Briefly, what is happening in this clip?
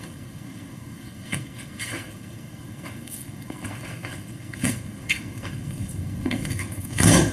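Paper border punch in use: soft paper handling and small clicks.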